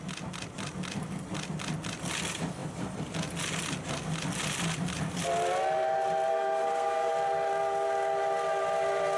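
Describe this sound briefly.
C58 steam locomotive working a train: quick, even exhaust beats growing louder.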